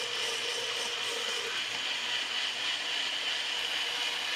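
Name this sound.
blender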